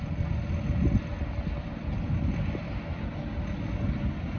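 Wind buffeting the microphone in gusts over the faint, steady running of a miniature railway locomotive's diesel engine on the track.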